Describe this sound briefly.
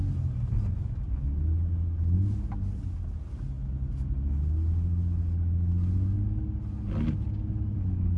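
Infiniti G35 coupe's V6 engine heard from inside the cabin, its pitch rising and falling as the throttle is worked through a slow drift on snow.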